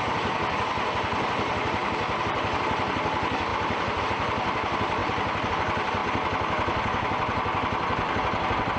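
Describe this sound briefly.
Small gasoline engine on a portable band sawmill running steadily.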